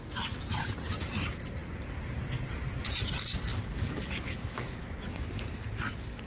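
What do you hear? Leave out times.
An American Bulldog moving and sniffing in grass, making scattered short rustles and clicks.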